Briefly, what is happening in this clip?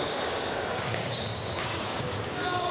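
Floorball play on an indoor court: sharp clicks of sticks hitting the plastic ball, with short high squeaks of shoes on the sports floor, all echoing in a large hall.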